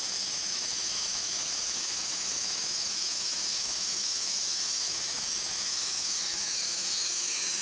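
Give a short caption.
Oxy-fuel cutting torch hissing steadily as gas rushes from its nozzle.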